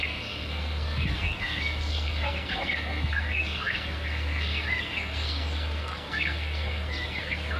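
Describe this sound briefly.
Dawn chorus of many small birds chirping, short overlapping chirps and twitters throughout.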